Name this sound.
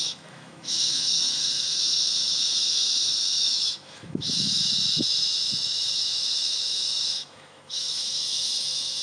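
hiss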